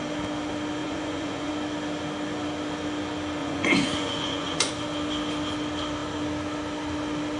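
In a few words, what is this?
machine hum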